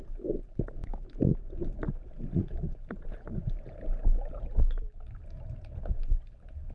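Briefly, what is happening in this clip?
Underwater sound picked up by a speargun-mounted camera in its housing during a freedive: muffled water noise with irregular low knocks and thumps, over a faint steady hum.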